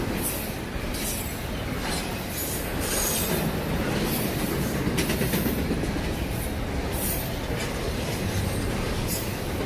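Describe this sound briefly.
Double-stack intermodal freight train rolling past: a steady rumble and clatter of well-car wheels on the rails.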